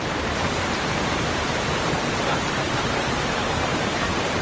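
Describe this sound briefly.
Water splashing steadily as many thin trickles and drips fall from a mossy rock overhang onto stones, an even hiss with no breaks.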